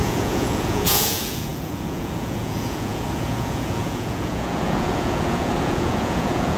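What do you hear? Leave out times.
Steady low rumble of Long Island Rail Road electric trains in an underground station.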